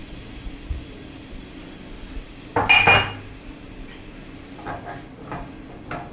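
A single sharp clink of a utensil or dish against the stainless steel pot about three seconds in, ringing briefly. Then a few soft clicks as a utensil stirs chopped onions in the pot.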